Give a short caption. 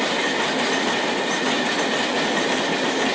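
Freight train of tank wagons rolling past, wheels clattering over the rail joints with a steady high tone over the noise.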